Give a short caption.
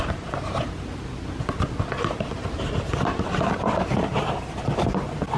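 Paper shopping bag and card gift box being handled.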